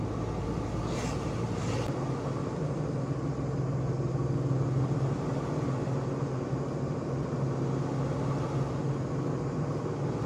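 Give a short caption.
A Toyota Kijang's engine and exhaust, fitted with a stainless HKS Suos tip on the standard muffler, droning steadily while the car drives, heard from inside the cabin.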